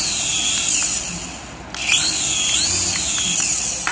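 Toy RC helicopter's small electric rotor motors whining at high pitch as the throttle is worked: the whine dies away about a second in, then spins back up with a rising pitch at two seconds.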